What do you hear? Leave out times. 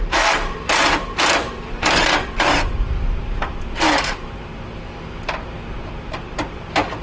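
Cordless driver spinning sheet-metal screws out of an air conditioner's access panel in short bursts.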